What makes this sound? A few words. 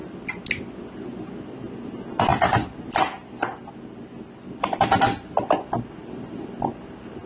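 knife cutting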